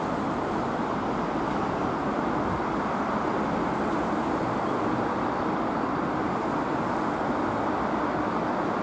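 Steady urban background noise: an even rumble and hiss that holds at one level, with no distinct events.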